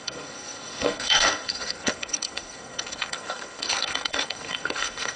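Paper rustling and crinkling as a square is folded and its diagonal creased by hand, with light taps and scrapes of a clear plastic shoehorn used as a bone folder to press the crease. The loudest crackle comes about a second in, with more scattered rustles around the middle.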